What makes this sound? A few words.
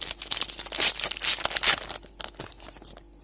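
booster pack wrapper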